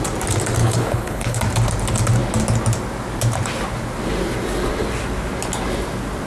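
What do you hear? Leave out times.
Typing on a computer keyboard.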